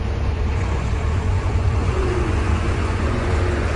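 Loaded multi-axle Tata diesel truck rolling slowly past, its engine a steady low rumble.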